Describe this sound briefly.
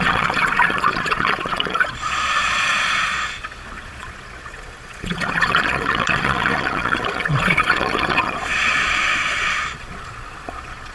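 Scuba diver breathing through a regulator underwater.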